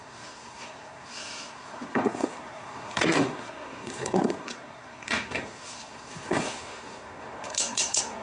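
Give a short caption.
Parcel handling: a few separate knocks and rustles.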